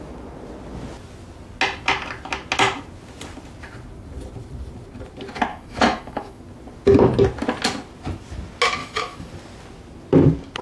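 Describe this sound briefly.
Hands handling wooden and small metal parts: irregular clicks, knocks and light clinks, more than a dozen in all, with quieter rubbing and scraping between them.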